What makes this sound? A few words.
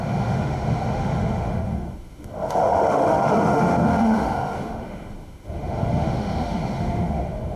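breathing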